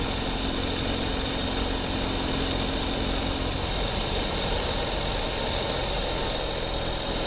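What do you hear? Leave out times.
2021 Ural Gear Up sidecar motorcycle's air-cooled flat-twin engine running at a steady cruise, with wind and road noise on the microphone.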